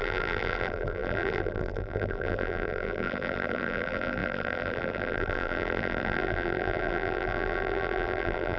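Electric RC jet boat on a 6S LiPo, heard from a camera on its deck: the motor and jet pump whine steadily over rushing water, the pitch shifting a few times as the throttle changes.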